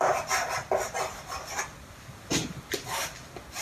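Chalk writing on a chalkboard: a string of short scratching strokes and taps. Near the end come a couple of longer strokes as the words are underlined.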